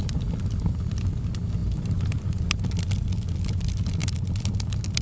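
Wood logs burning in an open fireplace: a steady low rumble of flames with frequent sharp crackles and pops, one louder pop about two seconds in and a quick run of crackles near the end.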